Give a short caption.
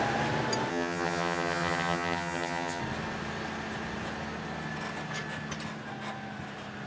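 Massey Ferguson 6480 tractor pulling a loaded two-axle potato trailer past.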